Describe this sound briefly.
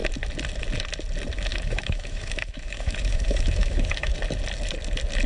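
Underwater water noise picked up by a snorkeler's GoPro: a steady rushing with a low rumble and many sharp crackling clicks scattered throughout.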